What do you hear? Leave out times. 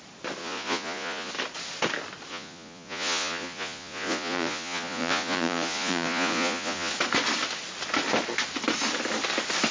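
Shiny nylon trousers and satin football jersey rustling and crinkling as the wearer moves and turns. The rustling comes in uneven rushes.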